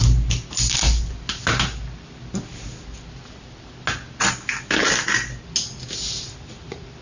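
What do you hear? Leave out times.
Small neodymium magnetic balls clicking and clacking as a tower section built from them is handled and set in place, with a sheet of paper scraping and rustling against them. The sounds come as scattered sharp clicks and short scrapes.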